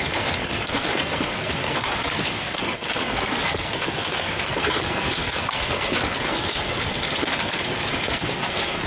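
Thin wooden jigsaw puzzle pieces clicking and clattering on a tabletop as hands spread and sort through them: a dense, continuous run of small taps.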